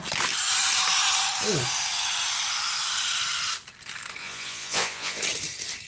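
Hot Wheels Track Builder Lift & Launch set in action: a steady mechanical whir for about three and a half seconds as the toy car is sent off, then a quieter rattle of the die-cast car running along plastic track, with a sharp click about five seconds in.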